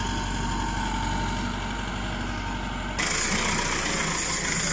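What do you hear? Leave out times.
Massey Ferguson 385 tractor's diesel engine running under load as it pulls a laser land leveler through dry soil. The tone and loudness change abruptly a few times.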